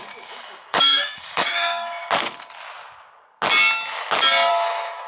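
Gunshots striking steel targets, each hit ringing out like a struck metal plate. There are six hits, several in quick pairs, the last two near the end with the ringing slowly dying away.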